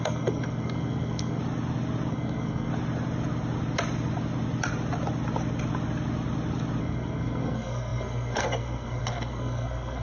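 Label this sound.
wooden pegs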